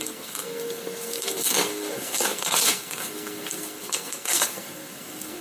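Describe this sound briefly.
Tissue paper and gift wrap crinkling in short, scattered rustles as a baby's hands handle it.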